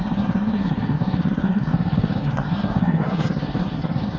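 Small 50cc four-wheeler (ATV) engine running steadily at low speed as the quad is ridden slowly, an even, rapid putter.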